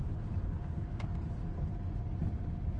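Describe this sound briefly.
Moving van heard from inside the cabin: a steady low rumble of engine and road noise, with a faint steady whine and a few light clicks.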